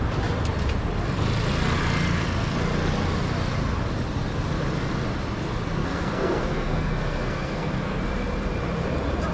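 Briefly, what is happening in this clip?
City road traffic.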